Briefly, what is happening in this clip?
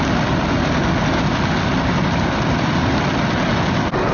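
Heavy rain on a vehicle, heard from inside the cabin as a steady rushing noise over a low engine and road rumble.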